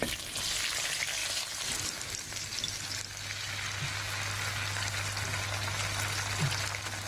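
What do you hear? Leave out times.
Food frying in hot oil in a pan: a steady, dense sizzle over a low hum. The sizzle jumps in level a couple of times, as between shots.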